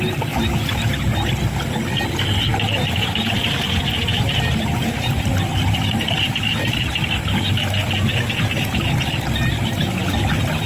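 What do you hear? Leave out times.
Muddy water flowing fast and splashing in a steady rush.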